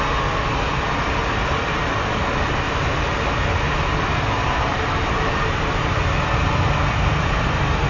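Hand-held hair dryer blowing steadily, a constant rushing hiss with no change in speed.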